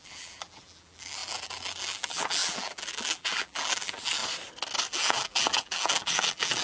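Scissors cutting a strip from a sheet of letter-size printer paper: a run of crisp snips, blade closing through the paper again and again, starting about a second in.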